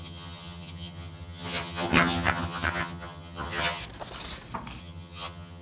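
Paper rustling in a run of irregular scratchy strokes as printed pages are handled and a page is turned, loudest about two seconds in.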